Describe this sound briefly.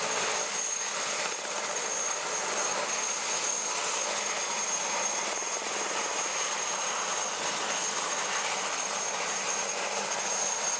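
Helicopter turbine engines and rotors running.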